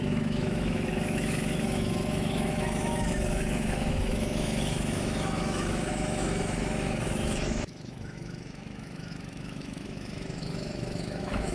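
An engine running steadily, a low continuous drone that cuts off suddenly about seven and a half seconds in, leaving a much quieter background.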